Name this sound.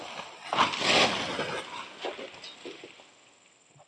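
falling palm frond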